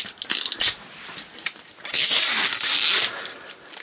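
Plastic toy packaging being torn open by hand: a few light clicks and crackles, then a loud tearing rip lasting a little over a second, about two seconds in. The tear strip gives way only part of the way.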